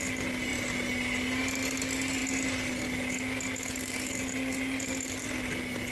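Electric hand mixer running steadily at its lowest speed, its motor humming at one unchanging pitch as the beaters churn thick waffle batter in a glass bowl.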